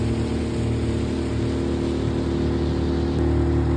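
Tiller-steered outboard motor running steadily, pushing a small fishing boat under way. The engine note shifts slightly and gets a little louder about three and a half seconds in.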